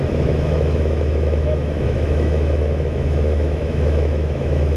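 Steady drone of an ATR 42-320's Pratt & Whitney PW121 turboprop engines and propellers, heard from inside the cockpit as a deep, even hum.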